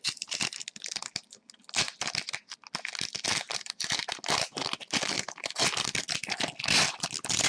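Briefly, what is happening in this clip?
The plastic wrapper of a Score hockey card pack being torn open and crinkled by hand.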